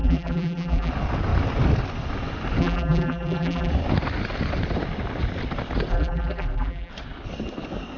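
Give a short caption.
Mountain bike descending a dirt singletrack: tyres grinding over dirt and rock with the bike rattling and knocking over bumps, and wind rumbling on the microphone that grows heavier in stretches.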